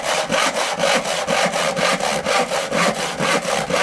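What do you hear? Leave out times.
Hand saw cutting wood in steady, rhythmic back-and-forth strokes, each stroke a rasping scrape of the teeth through the grain.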